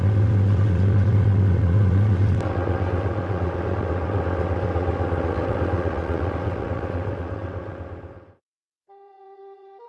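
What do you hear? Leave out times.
Fishing boat's engine running with a steady low drone, with the hiss and splash of water on deck and in the wake.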